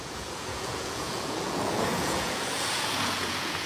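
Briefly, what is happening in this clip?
A car passing close by on the street.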